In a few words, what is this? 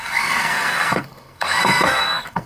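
cordless drill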